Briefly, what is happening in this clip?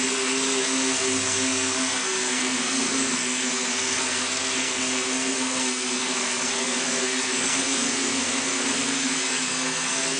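SK450 quadcopter hovering, its four motors and propellers giving a steady buzzing hum whose pitch wavers slightly as the pilot makes small corrections.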